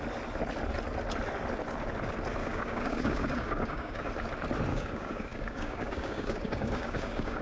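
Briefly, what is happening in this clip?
Mountain bike descending a rough singletrack: wind buffeting the action camera's microphone, with tyres running over stones and the bike rattling and knocking over bumps throughout.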